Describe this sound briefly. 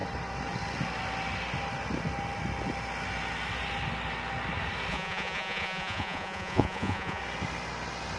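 Massey Ferguson 375's Perkins four-cylinder diesel engine working under load as the tractor pulls a tine cultivator through dry soil, with a steady high whine over the engine note.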